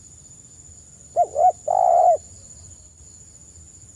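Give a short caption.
Spotted dove (tekukur) cooing.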